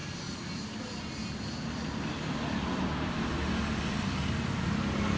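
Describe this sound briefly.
A motor vehicle's engine running close by on the street, its hum growing steadily louder, over general traffic noise.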